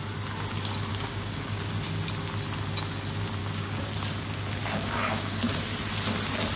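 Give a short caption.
Browned onions and oil sizzling in a nonstick wok on a gas hob as whole and ground spices are tipped in and stirred with a wooden spoon: a steady frying hiss with faint clicks and scrapes.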